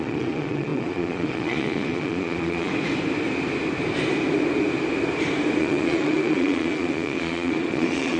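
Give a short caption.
Moscow Metro 81-765.4/766.4/767.4 "Moskva-2019" train pulling into the station and slowing to a stop.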